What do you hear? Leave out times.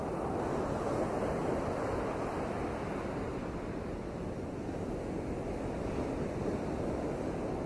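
Surf washing in under strong hurricane wind.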